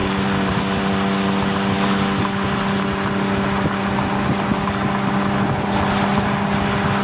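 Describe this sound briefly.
Stock exhaust of a 2022 Infiniti Q50 Red Sport's 3.0-litre twin-turbo V6, heard at the tailpipe while driving.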